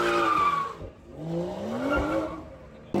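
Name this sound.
car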